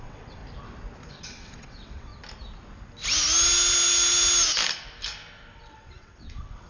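DeWalt cordless drill with a socket bit running a nut onto a bolt in a kennel panel's metal clamp. Its motor gives one steady whine for about a second and a half, starting about two and a half seconds in, with faint clicks of metal handling around it.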